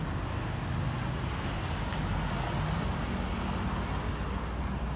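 Steady low rumble of an Airbus A320-216's CFM56 jet engines as the airliner climbs out overhead, blended with road traffic.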